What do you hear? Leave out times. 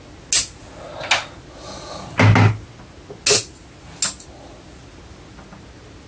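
Bonsai scissors snipping thin twigs of a field elm bonsai: a scattered series of sharp clicks.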